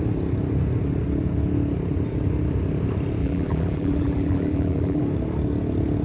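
Steady rumble of road traffic, motorcycles among it, crossing the bridge overhead, with engines swelling as they pass.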